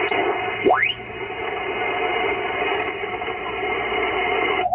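Icom IC-7300 transceiver's speaker giving out 80-metre band noise in LSB: a steady hiss with a whistle that rises quickly in pitch about a second in, as the dial is tuned across a signal. Near the end the hiss cuts off abruptly, leaving a narrow, hollow-sounding noise at one pitch, as the radio is switched to CW mode with its narrow filter.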